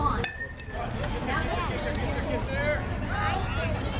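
A bat hitting a pitched baseball with one sharp crack about half a second in, followed by spectators shouting and cheering in several voices.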